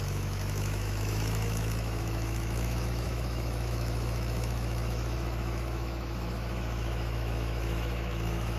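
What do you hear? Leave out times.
Mahindra Arjun 605 tractor's diesel engine running steadily under load as it pulls a full trolley of sugarcane past.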